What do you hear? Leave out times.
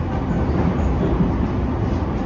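Steady low rumble and hum of a commuter train heard from inside the car, with a few steady low tones running through it.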